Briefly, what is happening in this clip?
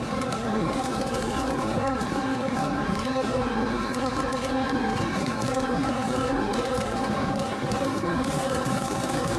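Electric motor and propeller of a folding PopWing flying wing running in flight, heard through its onboard camera: a steady whine over wind hiss.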